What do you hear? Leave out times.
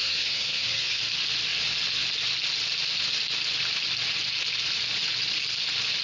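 Breaded chicken strips frying in a skillet of hot oil: a steady sizzle.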